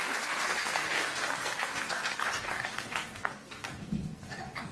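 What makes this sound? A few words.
applause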